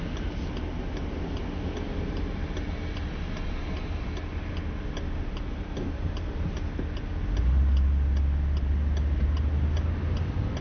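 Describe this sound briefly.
Car driving through town, heard from inside: a steady mix of engine and tyre noise.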